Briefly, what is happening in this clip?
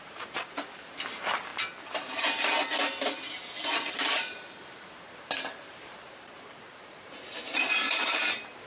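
Metal parts of an Urbanside Fire Hexagon wood stove being handled: scattered sharp metal clicks and clinks.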